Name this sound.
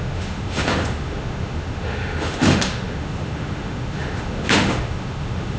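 push-ups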